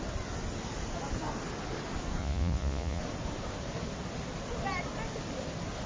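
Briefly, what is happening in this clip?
Steady rush of Kempty Falls pouring into its pool, an even wash of water noise.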